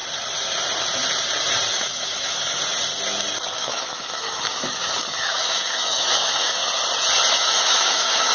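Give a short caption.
Beef steak frying in a pan.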